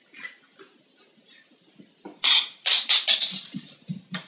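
A cat's claws and paws scrambling on a tile floor as it dashes off: one sharp clack about halfway through, then a quick run of clicking and scraping, with a few soft thumps near the end.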